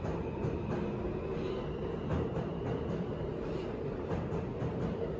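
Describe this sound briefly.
R160 subway train pulling out of an underground station and picking up speed, with a steady loud rumble of wheels and scattered clacks.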